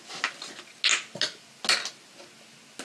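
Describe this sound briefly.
A few sharp clicks and taps of small makeup containers being picked up and set down on a counter.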